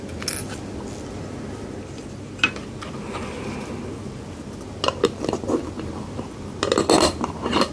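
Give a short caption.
Scattered clinks, knocks and scrapes of a metal screw lid being turned on and off a glass jar, with small steel watch parts rattling in the jar.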